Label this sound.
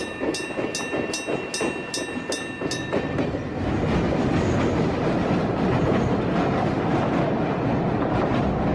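crossing bell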